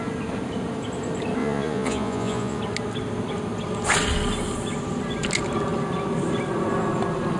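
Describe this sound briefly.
Lakeside ambience.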